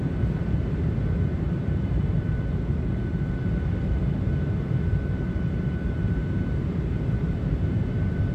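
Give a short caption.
Cabin noise of a Boeing 737-800 heard from a window seat over the wing during the descent to land: a steady, unchanging low rumble of its CFM56-7B engines and airflow, with a faint steady high tone above it.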